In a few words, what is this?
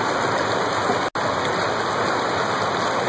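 rain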